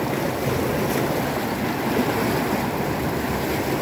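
Sea surf washing against shoreline rocks, a steady rushing noise, with wind on the microphone and a brief low thump just at the start.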